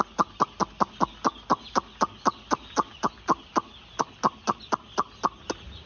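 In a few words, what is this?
person calling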